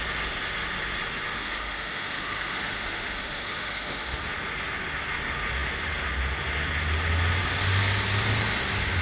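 Outdoor wind noise: a steady hiss, with low rumbling from wind on the microphone that grows stronger about five and a half seconds in.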